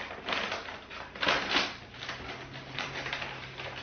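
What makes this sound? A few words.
paper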